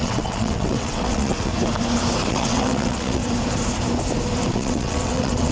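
Interior of a moving vintage city bus: the engine and drivetrain run with a steady low rumble and a humming tone that breaks off and returns every second or so.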